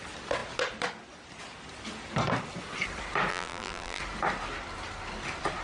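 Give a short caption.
Shredded cabbage slid off a wooden cutting board into a large metal bowl.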